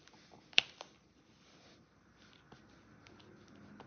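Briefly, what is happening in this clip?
Light clicks and taps of a diamond painting pen pressing resin drills onto the canvas.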